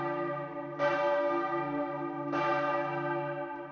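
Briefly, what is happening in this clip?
Full peal of large bronze church bells cast by Grassmayr, swinging and sounding close up in the bell tower.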